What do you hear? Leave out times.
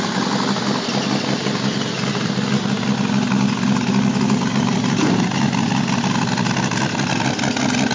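1949 Chevrolet 3800 one-ton pickup's inline-six engine idling steadily.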